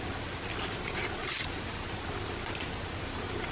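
Playing cards being handled: a few faint clicks and taps, with one short swish about one and a half seconds in as a card is slid off the front of the deck.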